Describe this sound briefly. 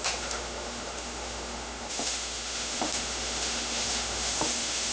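Onions, cabbage and ginger-garlic paste sizzling in hot oil on a dosa tawa, stirred with a wooden spatula that scrapes and taps the pan now and then.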